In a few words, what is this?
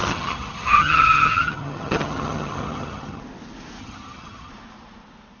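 car skid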